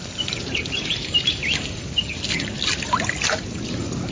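Small wet crackles, ticks and patters of hands sorting small fish and shrimp out of a wet fishing net, with one louder click about three and a half seconds in. A few faint, short high chirps sound over it.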